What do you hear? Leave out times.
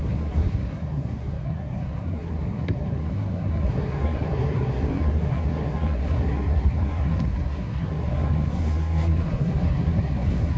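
Scania L94UB bus's diesel engine and ZF automatic gearbox running under way, heard from inside the saloon as a heavy low drone with shifting engine tones above it. The level dips briefly a few times.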